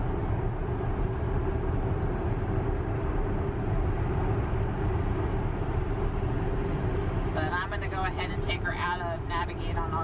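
Steady road noise from the tyres and air inside the cabin of a Tesla Model X electric SUV cruising at highway speed, with no engine sound under it. A voice comes in over it a little over two seconds before the end.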